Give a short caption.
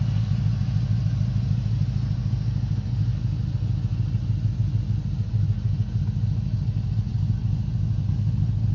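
Chevrolet 6.0-litre V8 with a BTR Stage 3 truck cam idling steadily through headers and a MagnaFlow exhaust.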